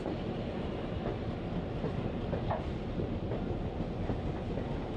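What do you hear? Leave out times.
Passenger train cars rolling along the track, heard from an open window of the moving car: a steady rumble of wheels on rail with scattered clicks from the running gear.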